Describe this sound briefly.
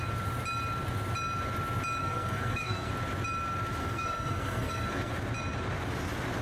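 Diesel freight locomotives pass close by with engines running and a low rumble of wheels on the rails.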